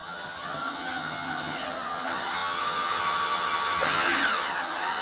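12-volt cordless drill driving a self-tapping screw into a stucco wall, its motor whine rising and falling in pitch, with a louder scratchy grinding about four seconds in. The screw is going right through the stucco.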